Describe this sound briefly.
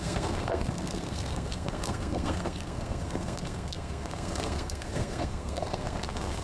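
Close-up eating of soft, creamy durian mille-crêpe cake: soft, wet chewing and mouth sounds with scattered small clicks from the spoon.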